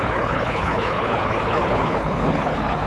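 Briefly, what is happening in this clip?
Boeing 737-800's CFM56-7B turbofan engines running at taxi power as the airliner turns onto the runway to line up. A steady jet rumble with a low hum, holding level with little change.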